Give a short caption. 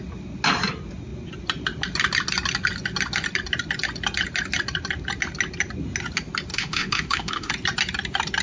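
Butter sizzling and crackling in a hot frying pan, the crackle coming from the water in the butter boiling off.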